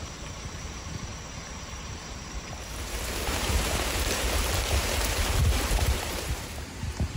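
Rain falling on forest foliage: a steady hiss that comes in about three seconds in, with low rumbling and a few dull thumps under it, fading somewhat near the end.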